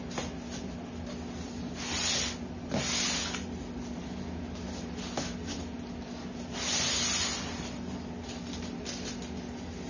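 A cardboard box being slid across a tabletop, making three short scraping hisses of under a second each, with a few light taps and clicks between them.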